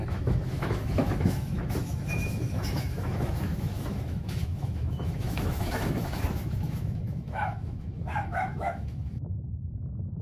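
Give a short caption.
Deep, continuous earthquake rumble with the house's walls and contents rattling and clattering.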